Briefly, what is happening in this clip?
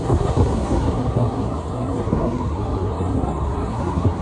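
Wind buffeting the microphone of a riding motorbike over the low noise of the bike and road.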